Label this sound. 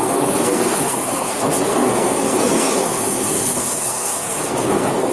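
train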